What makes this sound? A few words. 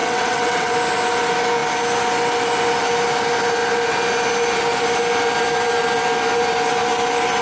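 aircraft engine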